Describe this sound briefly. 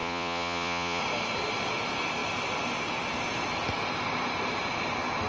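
Black & Decker heat gun running steadily, its fan blowing hot air onto heat-shrink tubing over a cable.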